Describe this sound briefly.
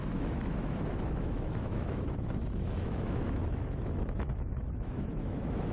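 Loud, steady wind rushing over the camera microphone as a skydiver spins under a parachute canopy caught in a severe line twist.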